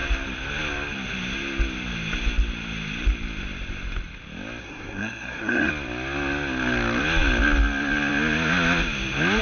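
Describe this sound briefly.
Yamaha YZ250F four-stroke single-cylinder motocross engine under hard riding, its revs rising and falling over and over as the throttle is opened and closed and gears are shifted.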